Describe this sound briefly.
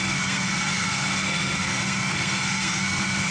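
Gordon Major cylinder vacuum cleaner running steadily while carpet is vacuumed: an even motor whine with several held tones over a low hum.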